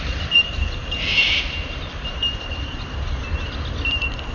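A steady high-pitched insect drone that breaks off now and then, over a low rumble, with a short hissy chirp a little over a second in.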